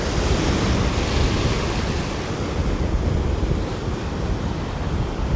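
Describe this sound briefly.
Small waves breaking and washing up a sandy beach.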